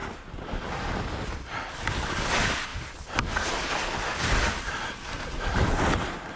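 Skis hissing over snow with wind buffeting the microphone, the rushing noise swelling louder three times.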